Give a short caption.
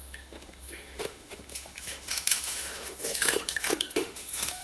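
Close-miked biting and chewing of thin sheets of clear ice.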